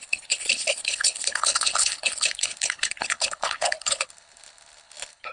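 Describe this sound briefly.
Hand whisk beating eggs and sugar in a glass bowl.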